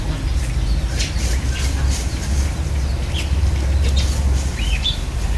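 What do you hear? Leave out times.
Birds chirping briefly now and then over a steady low rumble.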